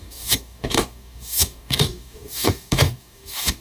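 A stack of Pokémon trading cards being flipped through by hand, each card slid from the front to the back of the stack with a short, soft flick, about twice a second.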